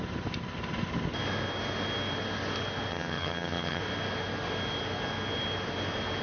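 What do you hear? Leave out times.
Fire engine running steadily, driving its water pump to feed the hoses.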